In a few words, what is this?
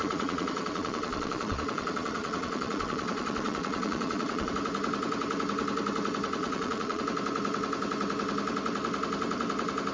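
embroidery machine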